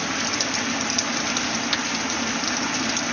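Steady rain falling: a continuous hiss with scattered faint drop ticks, over a low steady hum.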